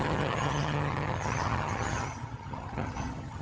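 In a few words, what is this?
vehicle engine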